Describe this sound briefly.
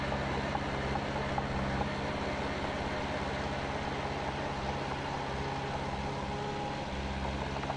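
Heavy diesel earthmoving engine running steadily.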